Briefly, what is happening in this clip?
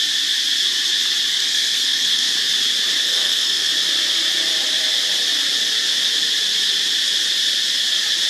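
Steady, high-pitched chorus of insects in tropical forest, a shrill drone that holds without a break.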